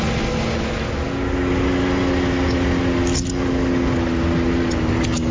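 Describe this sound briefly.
Side-by-side UTV engine running at a fairly steady pace.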